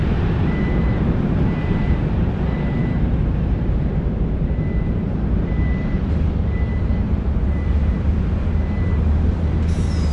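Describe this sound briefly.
Heavy diesel earthmoving machinery at work, a SANY SY500 excavator loading haul trucks: a steady low engine rumble, with a reversing alarm beeping evenly at one pitch throughout.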